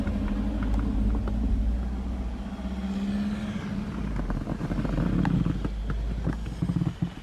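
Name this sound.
car interior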